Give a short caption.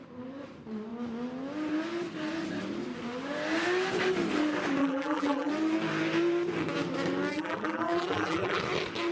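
Nissan Cefiro's RB25 2.5-litre straight-six revving hard, its pitch swinging up and down constantly as the car drifts, with tyres squealing.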